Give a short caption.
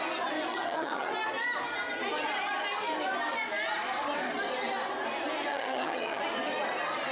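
Many children's voices chattering at once, overlapping without pause.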